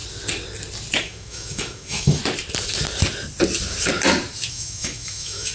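Rustling and light clicks from a phone being handled as it is carried along, with two sharper taps, a little after two and a half and three and a half seconds in.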